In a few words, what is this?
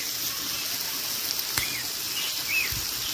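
bird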